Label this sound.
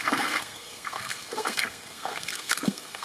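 water splashing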